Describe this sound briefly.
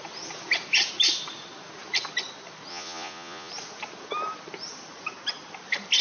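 A steady, high-pitched insect drone.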